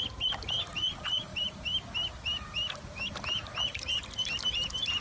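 Ducklings peeping: a quick, faint series of short high chirps, about four a second with a short pause about three seconds in, with faint splashing of water in the tub.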